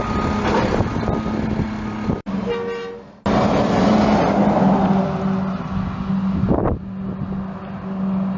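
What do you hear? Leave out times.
Front-loading garbage truck's diesel engine running.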